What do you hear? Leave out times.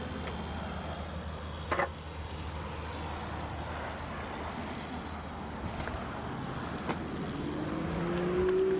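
Steady low rumble of nearby motor-vehicle traffic.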